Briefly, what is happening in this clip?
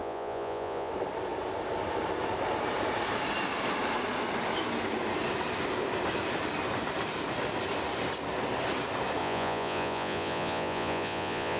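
Long freight train hauled by a DV12 diesel locomotive passing close by.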